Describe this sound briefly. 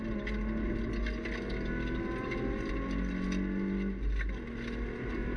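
Nissan 350Z's 3.5-litre V6, fitted with a Nismo cat-back exhaust, heard from inside the cabin under hard track driving: its pitch climbs and breaks off again and again as the car accelerates and shifts. A constant low rumble of road and wind noise sits underneath.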